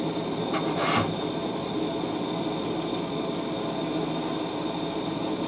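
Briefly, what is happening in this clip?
MAP gas torch flame running steadily on an old soldered copper washing machine shutoff valve.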